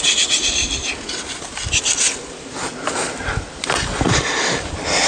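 Rustling of camouflage clothing and handling of a scoped hunting rifle at close range, with a sharp knock about three and a half seconds in as the gear bumps against something hard, and a softer hiss near the end.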